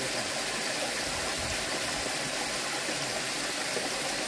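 Steady rushing of a small river running over rocks.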